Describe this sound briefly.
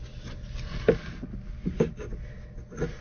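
Handling noise from a camera being lowered into a narrow wooden wall chase.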